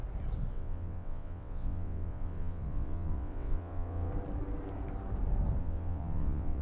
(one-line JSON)
{"title": "Lubiatowo, sandy path towards the beach - helicopter", "date": "2015-08-16 16:16:00", "description": "a small, simple helicopter hovering over the beach. basically a few pipes, a seat, an engine and rotors. no cabin. looked as if someone build it on their own in their garage. but very cool sounding. sunbathers coming back from the beach.", "latitude": "54.81", "longitude": "17.83", "altitude": "12", "timezone": "Europe/Warsaw"}